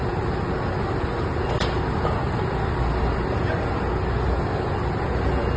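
Steady city street noise: a deep, even rumble like road traffic, with a faint click about one and a half seconds in.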